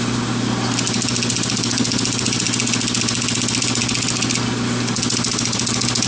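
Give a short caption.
The internal rattle of an Imakatsu Alive Chatter plug shaken by hand.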